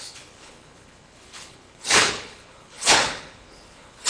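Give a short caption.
Open-hand strikes slapping a karateka's bare body during Uechi-ryu Sanchin kitae conditioning.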